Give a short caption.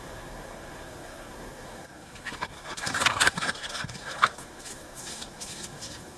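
A metal spoon scooping cooked rice from a stainless steel pot into a ceramic bowl, with a couple of light clinks.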